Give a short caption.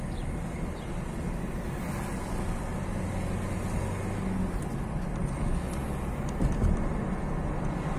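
Car cabin noise while driving: a steady low engine and tyre rumble.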